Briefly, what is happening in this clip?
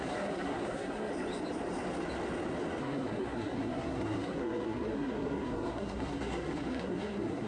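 A train passing close by, with a loud rolling rumble of wheels on rail and some wheel squeal.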